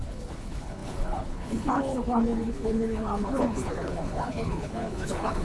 Via Federigi 55047 Querceta (LU) - Italy - A walk at the fair - Fiera di S.Giuseppe, Querceta.
A walk throug the local annual St.Joseph fair; St. Joseph is the patron saint of Querceta. Italian vendors singing, chinese vendors chatting, north african passers-by
Ripa- Pozzi-Ponterosso LU, Italy, 19 March, 11:30